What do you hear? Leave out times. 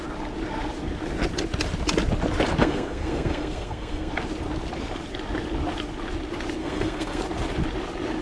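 Wind buffeting the microphone over a steady low hum, with a few faint clicks.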